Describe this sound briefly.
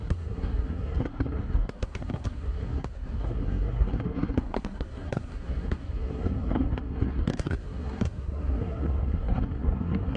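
Fireworks display: a dense, continuous barrage of aerial shell bursts, many overlapping bangs and booms over a steady low rumble.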